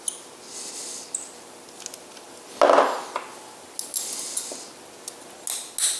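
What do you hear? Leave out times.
A steel collet and collet nut clinking and clicking as they are handled and fitted together on a wooden bench. There are a series of separate small clicks.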